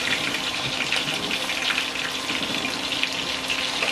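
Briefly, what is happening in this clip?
Meatballs shallow-frying in hot oil.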